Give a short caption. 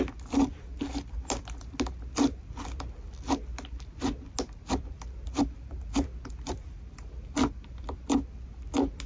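Hands squeezing and kneading thick glossy slime.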